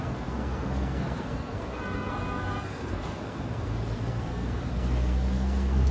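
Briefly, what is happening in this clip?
City street traffic noise.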